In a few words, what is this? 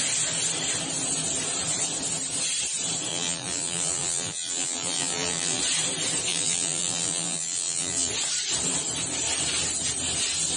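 hiss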